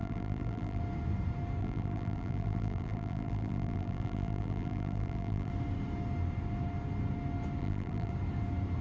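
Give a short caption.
Steady engine and airflow noise heard inside the cabin of a Boeing 787-9 airliner.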